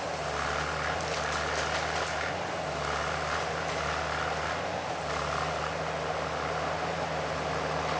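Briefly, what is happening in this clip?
Valmet 911.3 forest harvester at work: its diesel engine runs steadily, with a hydraulic whine that comes and goes.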